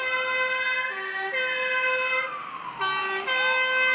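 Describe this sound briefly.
Fire engine sirens.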